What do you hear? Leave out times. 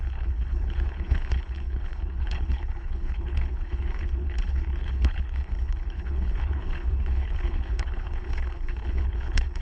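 Bicycle riding along a dirt and gravel path, heard from a camera on the handlebars: a steady low rumble of wind on the microphone and tyres on the ground, with scattered clicks and knocks as the bike goes over bumps.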